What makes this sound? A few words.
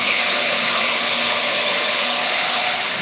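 electric motor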